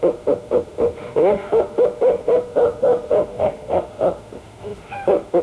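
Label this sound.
experimental music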